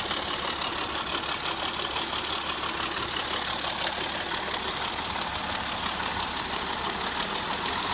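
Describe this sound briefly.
1998 International DT466E inline-six turbo diesel running on a test stand: steady idle.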